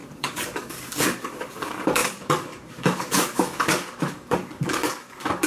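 Crinkly plastic toy packaging crackling and rustling as it is pulled and torn open by hand, in a quick string of sharp crackles.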